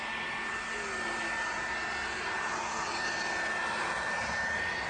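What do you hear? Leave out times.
Corded electric leaf blower running steadily with an even high whine over the rush of air, blowing cut grass off a concrete sidewalk.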